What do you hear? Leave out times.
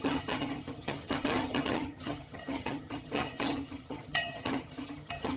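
Wooden spoon stirring cashews and almonds through hot oil and whole spices in an aluminium pot, with irregular scraping and knocking against the pot and a few short metallic rings, over a steady low hum.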